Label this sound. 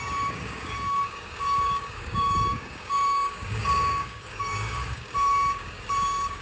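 backup alarm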